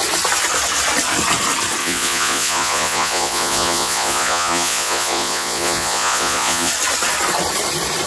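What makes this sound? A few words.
garden hose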